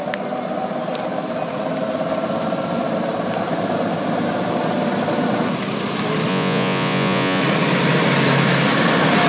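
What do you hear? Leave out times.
Engine of a 1928 Graham Brothers screenside delivery truck running as the truck drives up, growing steadily louder as it approaches.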